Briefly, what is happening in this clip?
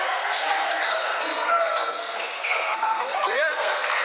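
Basketball game sounds in an echoing sports hall: the ball bouncing on the hardwood court, sneakers squeaking several times, and players and bench calling out indistinctly.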